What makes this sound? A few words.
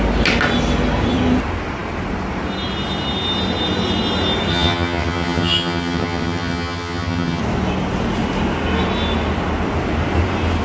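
pliers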